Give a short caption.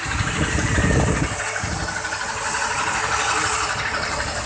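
Heavy diesel truck passing close by.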